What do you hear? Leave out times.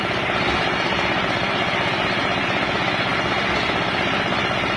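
A cement mixer's small stationary engine running steadily and loudly.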